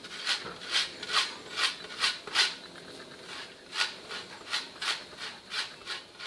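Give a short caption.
A block of cheese grated on a metal box grater.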